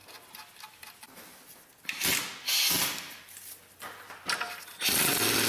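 Cordless impact wrench driving a bolt into the transmission bell housing area in short bursts. A pair of bursts comes a little under two seconds in and a longer one near the end, after some faint clicking as the bolt is started by hand.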